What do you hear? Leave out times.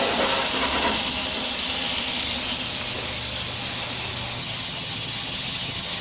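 Pieces of meat searing in hot oil in a skillet.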